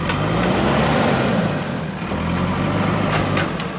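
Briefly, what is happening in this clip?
JCB 3DX backhoe loader's diesel engine running and revving up and down in several long swells as the machine drives and works, with scattered knocks and clanks in between.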